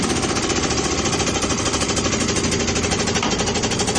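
Air-over-hydraulic jack's air-driven pump running with a rapid, even pulsing as it lifts under load. One sharp click comes about three and a half seconds in.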